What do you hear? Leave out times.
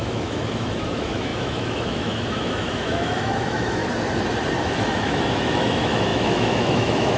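JR Central 313 series electric train pulling away from a station stop, its motors whining in several tones that climb in pitch as it picks up speed.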